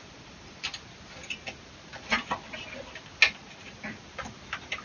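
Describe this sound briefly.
Scattered sharp clicks and taps of hands fitting a lamp jig's wire leads onto the fuse holder inside an opened AV receiver's chassis.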